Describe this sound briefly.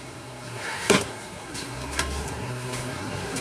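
Shovel scraping up muck by hand.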